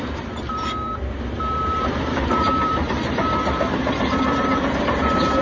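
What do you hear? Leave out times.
Heavy diesel earthmoving machinery running steadily under load.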